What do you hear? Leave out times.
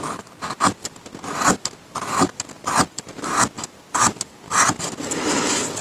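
Hand-held V-tool cutting into a basswood carving blank.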